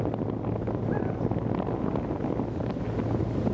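Wind buffeting the microphone over a steady low rumble from an ATV rolling along a dirt trail while a sled dog team pulls it, with scattered small ticks and rattles.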